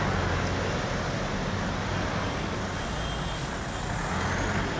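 Road traffic from a slow motorcade of cars and trucks: engines running with a steady low rumble.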